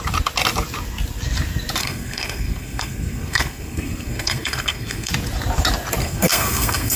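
Small plastic toy vehicles and figures clicking and knocking against each other and a wooden tabletop as they are handled, in light irregular taps, with a louder knock about six and a half seconds in and a sharper one at the very end.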